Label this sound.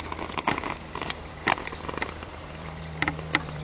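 camera handling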